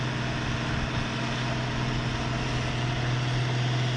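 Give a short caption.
Allis-Chalmers 200 tractor's diesel engine working hard under load while pulling the sled.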